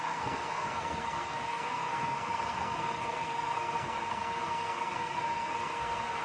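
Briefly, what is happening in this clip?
An old centre lathe running steadily while its tool takes a light turning cut along a metal bar, with a constant high whine from the spindle drive.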